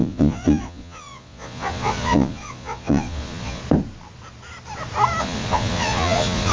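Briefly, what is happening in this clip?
Yorkshire Terrier puppies whimpering, with many short, high-pitched calls throughout.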